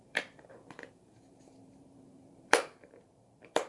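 Four sharp plastic clicks and snaps, the loudest a little under three seconds in, as a plastic slime tub and lipstick tubes are handled.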